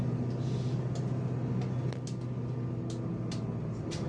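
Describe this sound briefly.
City bus running along a street, heard from inside the cabin.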